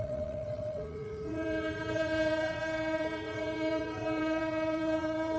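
Level crossing warning alarm alternating between two tones, switching about once a second, while the approaching CC201 diesel locomotive sounds one long steady horn blast starting about one and a half seconds in.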